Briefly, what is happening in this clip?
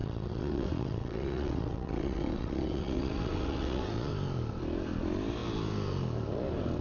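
Dirt bike engine running under throttle while wheeling, its pitch rising and falling over and over as the throttle is worked.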